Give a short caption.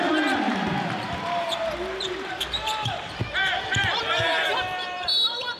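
Basketball game sounds.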